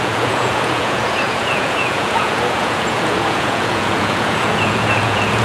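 River water rushing steadily over a shallow riffle, with a few faint high chirps.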